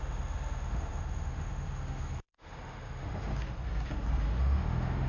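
Kerala houseboat's engine running with a steady low rumble. The sound drops out for a moment about two and a half seconds in, then carries on.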